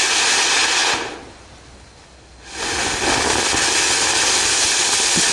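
Fountain firework spraying sparks with a loud, steady hiss that fades out about a second in. After a short lull the hiss starts again at about two and a half seconds and holds steady.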